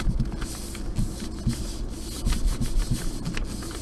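Hands rubbing a sheet of paper down over a gel printing plate, a run of irregular papery rubbing strokes, to lift the leftover paint off the plate.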